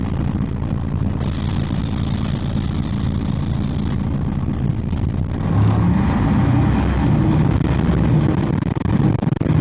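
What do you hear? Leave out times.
City bus engine heard from on board, running steadily.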